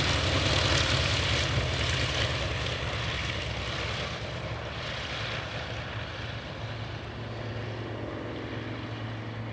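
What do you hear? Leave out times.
Douglas A-1 Skyraider's 18-cylinder Wright R-3350 radial engine at low landing power.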